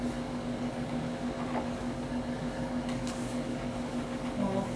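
Steady low electrical hum of room noise, with a few faint, brief squeaks of a marker pen writing on a whiteboard.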